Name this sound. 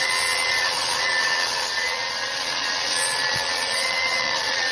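table saw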